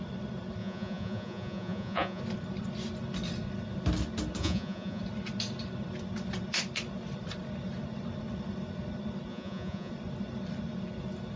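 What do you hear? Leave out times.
Steady low background hum.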